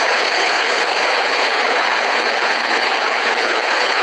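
Eton FR250 emergency radio's speaker giving out steady shortwave static, an even hiss, as the dial is tuned between stations.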